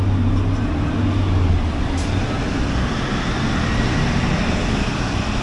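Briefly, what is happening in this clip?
Road traffic on a city street: a steady mix of vehicle engines and tyre noise.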